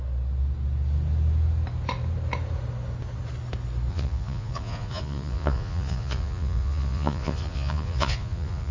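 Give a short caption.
Steel tongs clinking and scraping against a freshly cast copper ingot on a concrete paver, in scattered knocks and rubs. A steady low rumble runs underneath.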